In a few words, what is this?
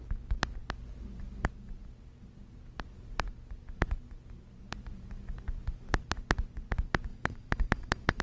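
clicks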